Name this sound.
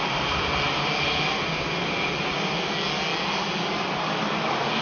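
kart engine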